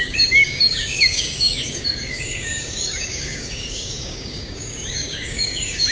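Wild birds singing and chirping, many short rising and falling calls over a steady outdoor background hiss, busiest in the first second or so and again near the end.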